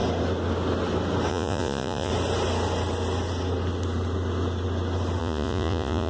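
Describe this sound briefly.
Diesel engine of a Mercedes-Benz 1620 truck droning steadily inside the cab while driving on a highway.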